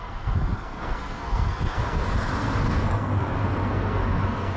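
A vehicle driving past: its running and tyre noise swells over the first few seconds and then slowly eases, with wind buffeting the microphone.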